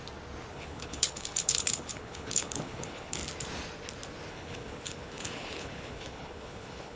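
Light metallic clinking and jingling from the small squirrel lure on a cat wand toy's string as a cat grabs, kicks and bites it, in a quick flurry of clicks between about a half and three and a half seconds in, then a few scattered ones.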